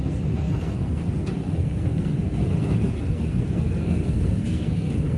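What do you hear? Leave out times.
New York City subway train running on the rails, heard from inside the car.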